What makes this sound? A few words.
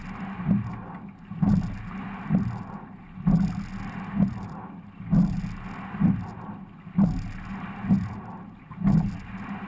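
rowing boat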